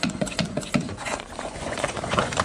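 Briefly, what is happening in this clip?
Stiff laminated sailcloth crinkling as it is handled and fed under an industrial sewing machine.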